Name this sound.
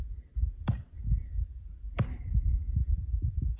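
axe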